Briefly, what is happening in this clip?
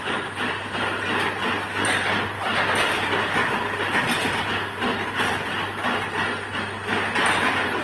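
25 kW induction forging machine running under load: a steady low electrical hum with a loud, uneven clattering noise over it.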